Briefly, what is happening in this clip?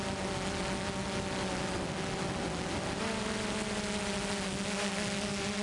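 Multirotor drone's electric motors and propellers humming steadily, recorded on board, with wind noise on the microphone.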